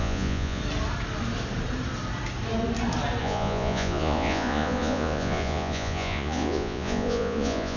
Soundscapes > Urban
Guesthouse Street Ambience, Sawatdee, Bangkok, Thailand (Feb 23, 2019)
Ambient recording near Sawatdee Guesthouse in Bangkok, Thailand, on February 23, 2019. Includes local street sounds, conversations, and passing traffic.
ambience, Bangkok, conversations, field, guesthouse, recording, Sawatdee, street, Thailand, traffic, urban